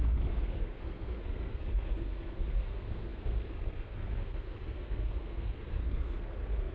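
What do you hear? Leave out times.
Passenger train running, heard from a coach window: a steady rumble from the carriages, with uneven gusts of wind buffeting the microphone.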